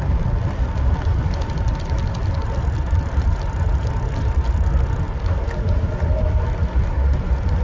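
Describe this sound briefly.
Bicycle rolling along a paved path, heard from the handlebars: a steady low rumble of tyres and wind on the microphone.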